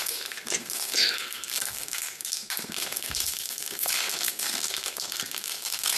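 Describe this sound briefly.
Foil wrapper of a Pokémon card booster pack crinkling as it is handled and pulled open by hand, a dense, irregular crackle throughout.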